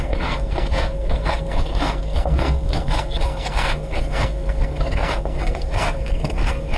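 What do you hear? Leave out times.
Soft crushed ice being bitten and chewed close to the microphone: dense, irregular crunching that keeps up throughout.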